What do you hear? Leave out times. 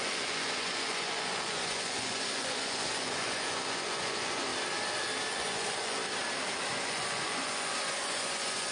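Steady din of CNC machines running on a machine-shop floor: a continuous hiss with faint whining tones over it.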